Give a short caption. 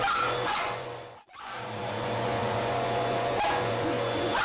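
A small dog barking and yipping over and over at a vacuum cleaner hose, with the vacuum's motor running under it as a loud steady hum.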